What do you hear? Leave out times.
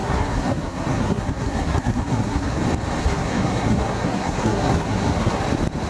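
A 2014 Honda CBR500's parallel-twin engine running at a steady cruise, heard from the rider's position under heavy wind rush on the microphone and tyre noise.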